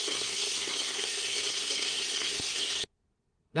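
Electric kitchen mixer grinder running with its small dry-grinding jar, milling dry fenugreek seeds to powder. It makes a steady whir that stops abruptly about three seconds in.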